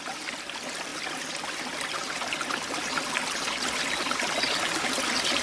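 Water trickling and lapping at the surface, a faint steady patter of small splashes that grows a little louder and then cuts off suddenly near the end.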